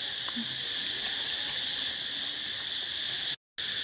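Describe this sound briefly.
A steady, high-pitched insect chorus, an unbroken chirring drone.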